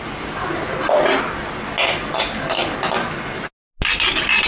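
A perforated steel skimmer ladle clicking and scraping against a kadai while stirring cumin seeds in hot oil, several sharp knocks over a steady light sizzle.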